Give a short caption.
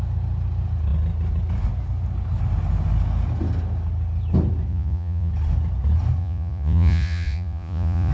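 Small diesel dump truck running and revving up and down.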